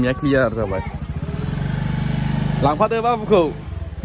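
Small motor scooter engine running under voices, its hum growing louder in the middle as the scooter rides on, then dropping away near the end as it slows to a stop.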